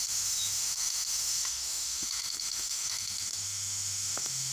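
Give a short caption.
Sago grubs (palm weevil larvae) sizzling as they fry in oil in an iron wok.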